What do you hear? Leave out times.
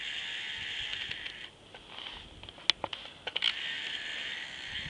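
The electric motor and plastic K'NEX gear train of a toy four-wheel-drive truck whirring steadily as it drives.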